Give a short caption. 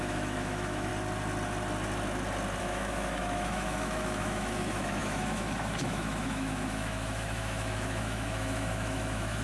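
Case 1845C skid steer loader's diesel engine running steadily under working load, its pitch shifting as the machine drives and digs with the bucket.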